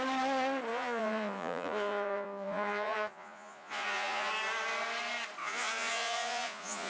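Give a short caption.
Rally cars at full throttle passing in turn, among them a Citroën Xsara and a Honda Civic Type R. Each engine revs up hard and drops back sharply at the gear changes and lifts.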